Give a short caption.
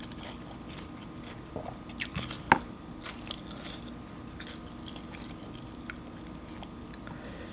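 Close-miked crunching and chewing of spicy green papaya salad and raw vegetables.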